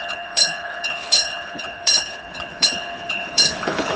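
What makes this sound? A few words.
crossing bell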